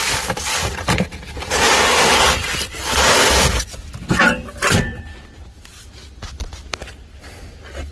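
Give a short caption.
Old paper freezer cartons rustling and rubbing as they are handled and slid against the refrigerator's freezer compartment.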